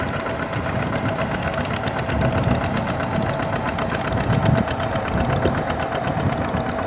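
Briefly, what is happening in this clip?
Single-cylinder Kubota diesel engine of a two-wheel walking tractor running steadily under load, with a rapid knocking beat, as it hauls a trailer through deep mud.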